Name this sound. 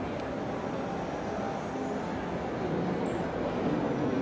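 crowd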